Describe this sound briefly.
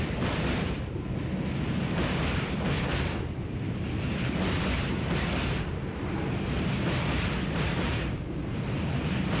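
Passing passenger train hauled by a Bombardier TRAXX MS2 electric locomotive: a rumble that grows louder as the train approaches.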